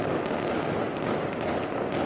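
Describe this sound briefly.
Dense, unbroken barrage of fireworks and firecrackers going off across a city, the bangs overlapping one another without a pause.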